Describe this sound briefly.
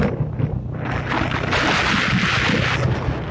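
Motorbike engine running while riding, under heavy wind buffeting on the microphone, with scattered knocks.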